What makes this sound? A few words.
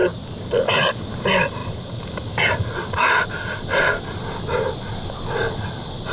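breathing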